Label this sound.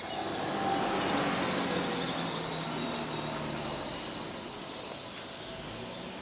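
outdoor ambience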